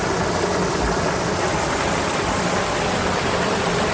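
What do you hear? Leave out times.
Steady splashing hiss of a pond's spray fountain falling back onto the water, with some low wind rumble.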